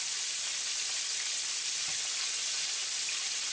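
Flour-dusted grey snapper steaks shallow-frying in hot oil in a pan: a loud, steady sizzle.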